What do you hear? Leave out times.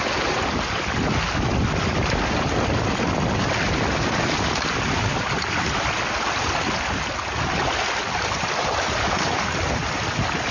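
Water rushing steadily through a breach in a beaver dam. A few sharp clicks come from a tool being worked into the dam's sticks and mud.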